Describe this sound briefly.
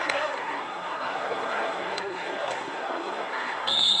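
Players' voices shouting and calling across a large, echoing sports hall during a futsal game, with the ball thudding on the floor.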